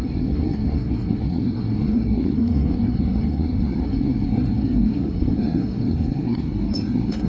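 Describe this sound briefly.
Jet airliner cabin noise from a seat over the wing: a loud, steady engine and rolling rumble while the plane is on the ground.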